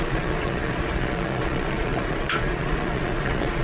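Small screwdriver turning a tiny screw into a plastic model part: faint ticks, with one sharper click about two and a half seconds in, over a low steady hum.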